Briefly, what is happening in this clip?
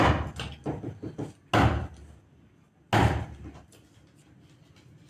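Fresh cauliflower being cut into florets.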